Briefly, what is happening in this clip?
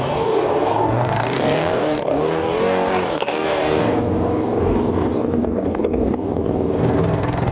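Supercharged 6.2-litre V8 of a tuned Jeep Grand Cherokee Trackhawk running through its aftermarket exhaust.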